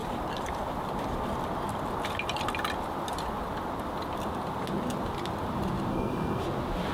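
Small campfire of split pine kindling just catching: faint crackling and a few sharp ticks, the loudest cluster about two and a half seconds in, over a steady soft hiss.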